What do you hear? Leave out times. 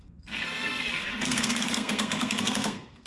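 Cordless impact driver running in repeated bursts, with a rapid hammering rattle and a motor whine that rises and falls. It is driving screws into a pine 2x4 frame: several short bursts.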